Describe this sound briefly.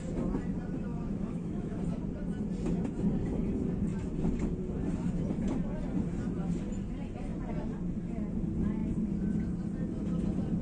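Steady running noise inside the cabin of a moving electric suburban train, with a faint drawn-out hum that slides slowly in pitch and scattered clicks from the running gear.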